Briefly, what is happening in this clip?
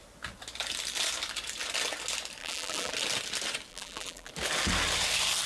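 Foil wrapper of a Bowman baseball card pack crinkling and tearing as it is opened and crumpled by hand, in a string of short crackles.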